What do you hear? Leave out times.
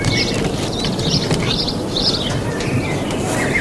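Small songbirds chirping with short, repeated calls.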